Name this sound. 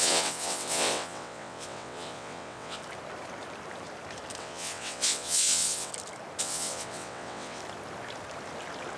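stones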